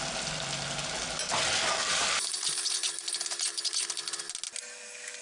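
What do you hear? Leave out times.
Mutton and onions sizzling as they fry in an aluminium pressure cooker, with a metal spatula stirring and scraping the pot.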